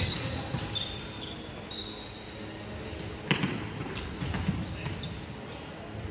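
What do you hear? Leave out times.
Indoor volleyball rally: sharp slaps of hands and arms striking the ball at irregular intervals.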